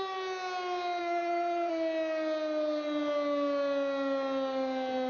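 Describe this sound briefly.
Volunteer fire brigade's alarm siren sounding the call-out, one steady wail that falls slowly in pitch.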